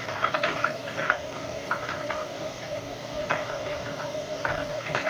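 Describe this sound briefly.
Computer keyboard keys tapped in faint, irregular clicks as a few words are typed, over a faint steady hum.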